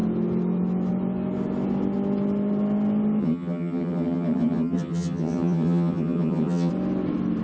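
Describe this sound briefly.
Subaru Impreza WRX (GDA)'s turbocharged flat-four engine, heard from inside the cabin while driven hard. Its note climbs steadily and falls back sharply several times.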